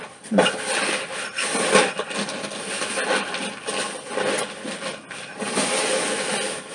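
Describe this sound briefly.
Rustling and light irregular knocks of things being rummaged through in a bag as someone searches for an item.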